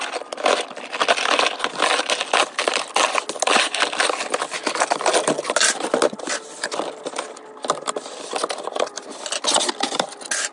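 Fast-forwarded sounds of a cardboard shipping box being opened: a key scraping and tearing through the packing tape and the cardboard being handled, in a quick run of crackles, clicks and scrapes.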